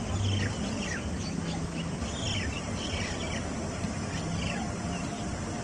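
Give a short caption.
Small songbirds chirping repeatedly over steady background noise: many short falling chirps.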